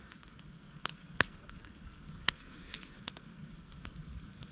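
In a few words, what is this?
tarp and cord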